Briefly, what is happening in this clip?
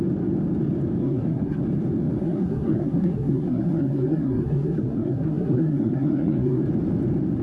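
Steady cabin noise of a Boeing 737 in flight, heard inside the cabin from a window seat: a dense, even, low rumble of engines and rushing air, with no change in level, during the descent towards landing.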